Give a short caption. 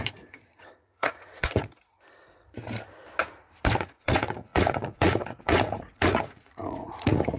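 Hammer blows on the motor unit of a Philips Performer Pro vacuum cleaner, knocking it apart for scrap.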